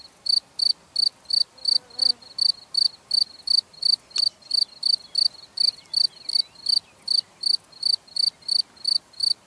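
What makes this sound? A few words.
cricket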